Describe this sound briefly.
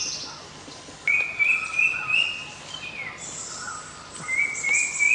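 Birds singing.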